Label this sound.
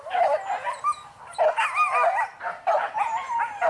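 dog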